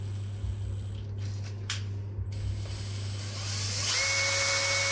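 Makita 18V cordless drill turning a straight-flute tap in a hole in the milling machine's cast-iron column. The motor whines faintly at first, with a sharp click about two seconds in. From about four seconds in it runs loudly at a steady pitch.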